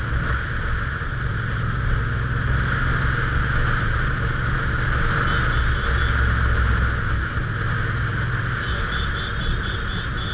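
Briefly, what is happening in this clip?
Motorcycle engine running steadily at cruising speed, heard from the rider's own bike, with a continuous rush of riding wind over it.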